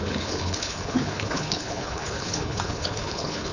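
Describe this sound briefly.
Breaded rui fish chops frying in hot oil in a shallow pan.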